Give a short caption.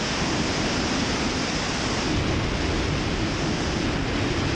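Steady heavy wind rush over a wing-strut-mounted action camera on an Ikarus C42 ultralight in flight, with the low drone of the running engine and propeller beneath it. The low drone dips briefly a few times.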